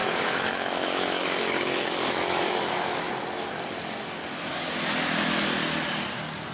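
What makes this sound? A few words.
traffic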